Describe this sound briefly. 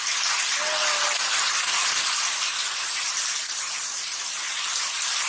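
Heavy rain pouring steadily onto wet ground.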